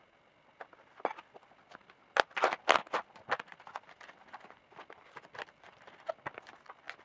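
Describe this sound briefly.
Packing tape being cut and torn off a cardboard postal box, with the box handled.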